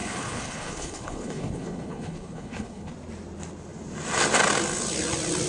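Small airplane-type firework going off: about three and a half seconds in, a loud rushing hiss with fine crackle starts and keeps going.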